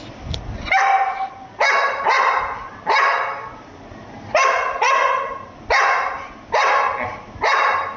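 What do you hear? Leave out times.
A dog barking over and over, mostly in quick runs of two or three barks.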